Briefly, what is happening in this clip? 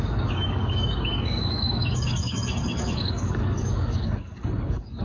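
A songbird singing.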